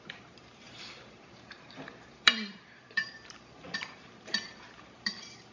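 Cutlery clinking against a plate while eating: a series of sharp, short-ringing clinks, the loudest about two seconds in.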